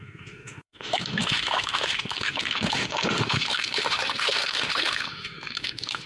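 Muddy water splashing and sloshing in a small pit as a fish thrashes in the hands grabbing it. It starts suddenly about half a second in, with many wet smacks, and dies away shortly before the end.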